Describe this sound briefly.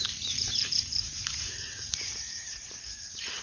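Dusk outdoor ambience: many short bird chirps scattered throughout, over a steady high-pitched insect drone, with a low rumble underneath.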